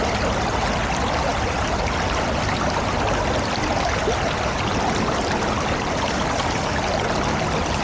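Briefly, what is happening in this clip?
Water running steadily, a continuous babbling rush.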